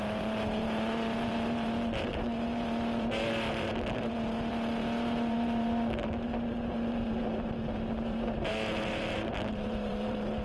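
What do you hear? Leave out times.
Onboard sound of a 1951 HW Alta-Jaguar's Jaguar straight-six racing engine under full race load, its revs climbing and dropping back several times as it changes up and down through the gears.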